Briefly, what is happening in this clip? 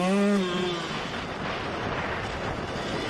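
Yamaha dirt bike engine heard from on board while ridden, revving up and dropping back again and again through the gears.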